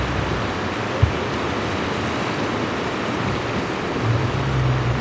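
Steady wash of sea surf against lava rocks, with a single knock about half a second in and a low hum joining about three and a half seconds in.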